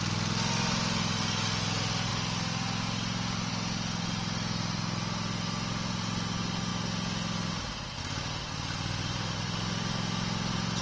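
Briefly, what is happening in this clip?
Husqvarna RZ5426 zero-turn riding mower's engine running steadily as the mower is driven and turned.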